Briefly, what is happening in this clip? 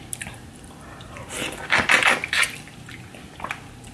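Close-miked eating of buttery seafood.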